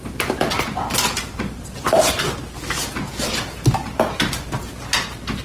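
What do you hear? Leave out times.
A dog sniffing and snuffling at a cat in short breathy puffs.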